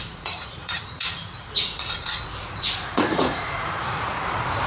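Stone pestle pounding roasted chilies, shallots and garlic in a stone mortar: a run of sharp irregular knocks, about two or three a second, that stops about three seconds in.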